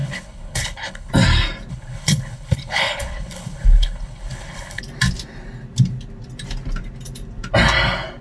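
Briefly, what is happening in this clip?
Utility knife cutting through a marine toilet's white sanitation hose, in irregular short scraping strokes with clicks and knocks of handling between them.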